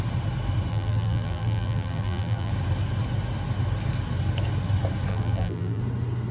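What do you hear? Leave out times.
A steady low mechanical hum.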